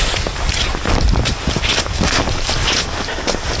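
Footsteps of a person walking, a steady series of steps about two a second.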